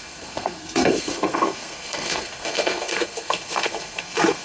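Scattered light clicks and taps of raccoon feeding: food being handled in a plastic tub and raccoons eating on a wooden deck, with a sharper click about a second in and another near the end.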